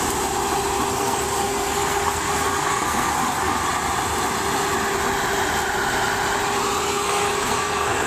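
Tractor-mounted sugarcane harvester running steadily under power: the New Holland 3630 tractor's diesel engine driving the cutting and loading machinery, a loud, even drone with one held note in it.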